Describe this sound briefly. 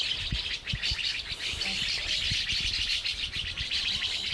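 Many small birds chirping densely and without a break, with a low rumble underneath.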